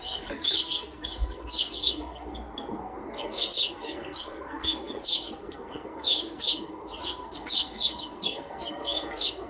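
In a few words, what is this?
sparrow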